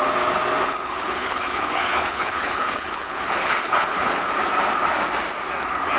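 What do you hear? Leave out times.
Running noise of a Turin 7000-series bidirectional tram heard from inside its cab: a steady rumble of steel wheels on street rails.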